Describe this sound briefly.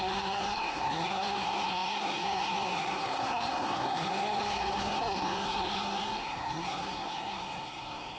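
Two-stroke chainsaw revved again and again.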